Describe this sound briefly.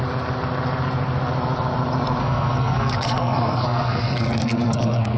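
An engine running with a steady low hum that grows gradually louder.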